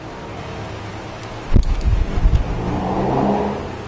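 A small wrench working a nut on a bolt through an aluminum handlebar bracket: a sharp knock a little under two seconds in, the loudest sound, then a few lighter knocks. A low engine-like hum sits in the background in the second half.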